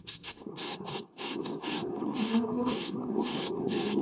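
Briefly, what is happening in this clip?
Aerosol can of clear paint sprayed in quick short bursts.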